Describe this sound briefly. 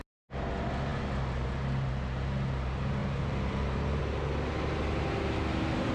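Big-rig semi truck diesel engines running as the trucks pull away.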